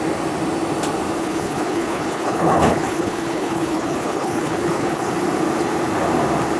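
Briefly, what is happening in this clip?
Cabin noise of a Boeing 747-400 taxiing with its GE engines at low thrust: a steady hum with a constant tone and cabin air rush, swelling louder a few times.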